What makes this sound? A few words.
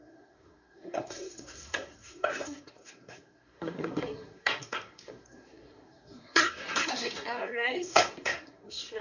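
cookware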